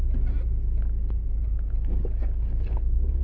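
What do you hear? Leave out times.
Loud, deep rumble with scattered clicks and knocks.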